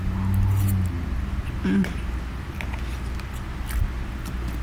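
Someone chewing a mouthful of rice and beans, with a low hummed 'mmm' over the first second. A fork clicks a few times against the plastic food container, the sharpest click about two seconds in.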